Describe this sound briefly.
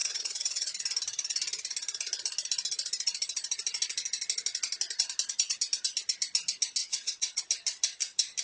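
Shimano MT400 rear hub's pawl freehub, heard through a mic clipped to the rear derailleur. First a steady whir of the spinning wheel.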